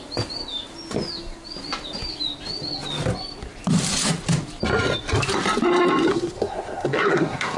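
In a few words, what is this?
bird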